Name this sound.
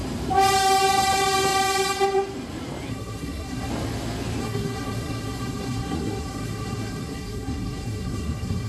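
train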